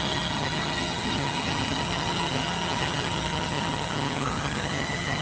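Airport Rail Link City Line electric train pulling out of the station and running past: a steady rumble of the moving cars, with a whine that rises in pitch about four seconds in as it speeds up.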